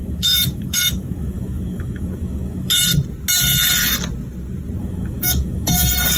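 Tiny electric drive motor of a home-made 1:43-scale RC car giving a high-pitched whine in about six short bursts as the throttle is pulsed, the longest near three and a half seconds in and at the end.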